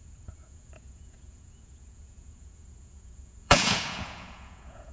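A single shot from a .17 HM2 rimfire squirrel rifle, about three and a half seconds in: one sharp crack with a short echo that dies away over about a second.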